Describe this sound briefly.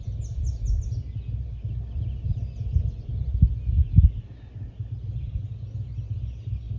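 Spring water pouring from a pipe into a cemented stone basin, with birds chirping.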